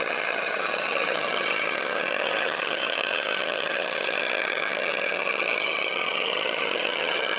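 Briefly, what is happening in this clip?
Radio-controlled scale model of a Volvo A45G articulated dump truck running steadily, giving a continuous engine-like drone.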